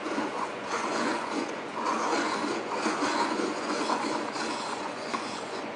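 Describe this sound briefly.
A small desktop pencil sharpener shaving a wooden pencil.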